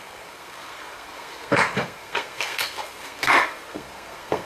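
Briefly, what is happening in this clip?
Claw hammer prying up a rotten plywood subfloor panel: irregular cracks, creaks and knocks of the wood giving way and shifting, with the clatter of metal hand tools against the floor.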